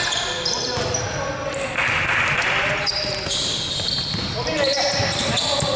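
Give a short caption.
A basketball bouncing on the wooden court of a large gym, mixed with players' shouted calls that echo in the hall.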